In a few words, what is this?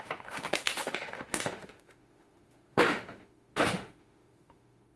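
plastic bag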